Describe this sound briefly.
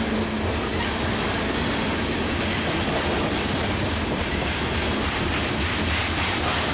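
Freight train of covered hopper cars rolling past: a steady noise of steel wheels on rail, with faint clicks of the wheels over the rail joints.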